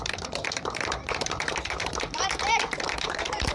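Small outdoor crowd clapping: many irregular, overlapping hand claps, with a voice faintly heard near the end.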